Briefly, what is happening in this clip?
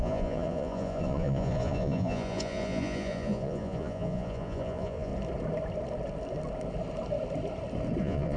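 Scuba diver breathing through a regulator underwater.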